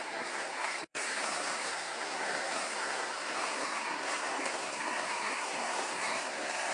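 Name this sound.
stream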